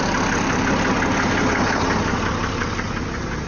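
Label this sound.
engine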